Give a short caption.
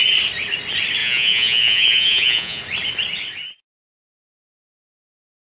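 A large aviary flock of cockatiels and other small parrots chirping and chattering continuously in a dense, high-pitched mass of calls.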